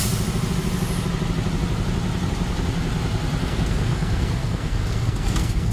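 Steady engine and road rumble of a vehicle being driven.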